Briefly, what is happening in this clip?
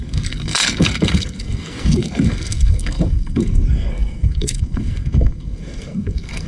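Water lapping and sloshing against a plastic sit-on-top kayak at sea, with wind rumbling on the microphone and scattered knocks and clicks of gear being handled on the deck.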